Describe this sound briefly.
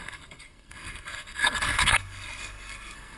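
Handling noise from a camera being moved about.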